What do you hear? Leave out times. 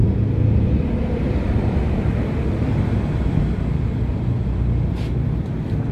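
Steady rumble of road traffic.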